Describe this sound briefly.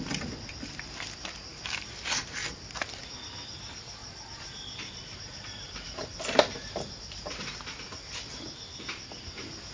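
Steady high-pitched drone of insects such as crickets, with scattered knocks and clatters of bamboo poles being handled.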